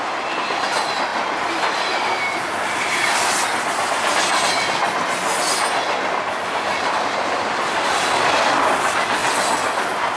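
High-sided freight cars of a CSX freight train rolling past: a steady rumble of steel wheels on rail, with irregular clicks and clacks over the rail joints and a faint wheel squeal at times.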